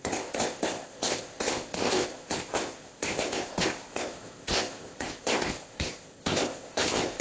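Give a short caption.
A consumer fireworks cake firing shot after shot.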